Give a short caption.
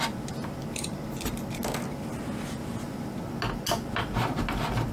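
Phillips screwdriver backing out the drive-mounting screws from the steel base of a network video recorder: scattered small metallic clicks and taps of the screwdriver and the loose screws.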